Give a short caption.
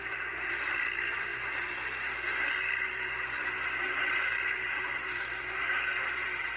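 Off-road vehicle engine running steadily while driving over snow, its pitch wavering slightly.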